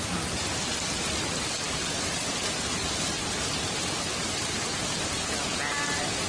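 Steady heavy rain falling in a summer storm.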